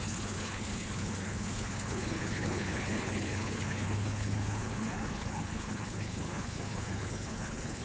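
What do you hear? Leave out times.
Town street traffic.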